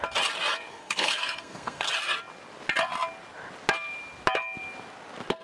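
A hand tool scraping against a metal wire-mesh sieve in four strokes, then three sharp metallic taps on it that ring briefly.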